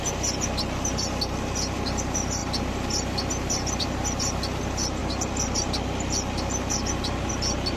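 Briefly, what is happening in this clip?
Diesel engine of a New Holland tractor running steadily under load, driving a belt-driven tubewell water pump.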